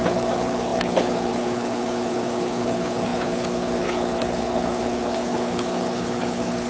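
Steady hum of an aquarium air pump driving a bubble wall, over a faint hiss, with a few soft ticks, the clearest about a second in.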